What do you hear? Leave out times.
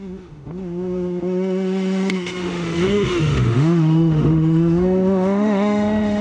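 Yamaha side-by-side's engine revving hard as it comes through a gravel corner.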